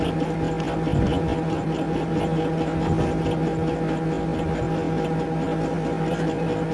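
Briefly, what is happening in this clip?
Pot of tinola fish broth heating on the stove: faint bubbling over a steady hum.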